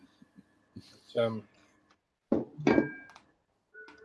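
A lull in a conversation: mostly quiet, broken by a few short voice sounds, ending with a hesitant "uh" near the end.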